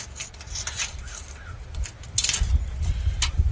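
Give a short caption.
A few sharp, light metallic clicks and rattles of a steel tape measure blade against a rusty steel truck frame.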